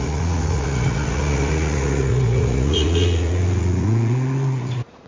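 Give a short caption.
A series of Ferrari engine clips cut together. First a 488 GTB's twin-turbo V8 idles with repeated throttle blips.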